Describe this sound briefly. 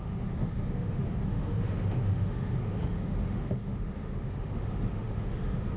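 Hyliion hybrid Freightliner Cascadia semi truck cruising at highway speed, heard from inside the cab: a steady low rumble of engine and road noise.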